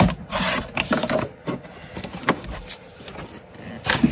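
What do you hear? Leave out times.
Sliding-blade paper trimmer cutting cardstock.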